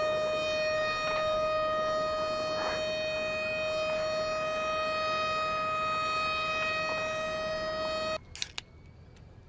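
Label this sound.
siren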